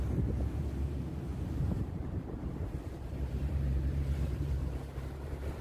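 A boat's engine running steadily as the boat moves through the water, a low hum under wind buffeting the microphone and water rushing past the hull.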